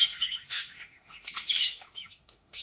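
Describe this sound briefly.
Budgerigars chattering and squawking in a near-continuous run of quick, high, scratchy calls.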